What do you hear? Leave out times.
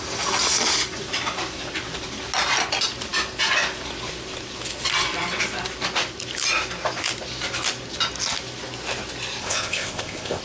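Stainless steel chopsticks clicking and scraping against ceramic plates and bowls as food is picked up, in many short, irregular clinks, with chewing in between.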